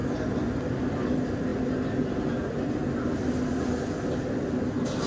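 Steady background din of a busy open-air food stall: a constant low mechanical hum under indistinct noise, with no distinct events.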